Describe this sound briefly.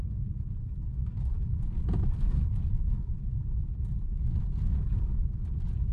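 Car driving over an unpaved dirt road, heard from inside the cabin: a steady low rumble of tyres and suspension on the rough track, with scattered knocks and rattles from bumps.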